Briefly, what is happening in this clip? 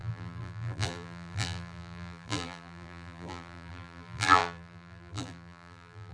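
Metal spatula clinking and scraping against a steel wok as vegetables are stirred and tossed: many separate knocks.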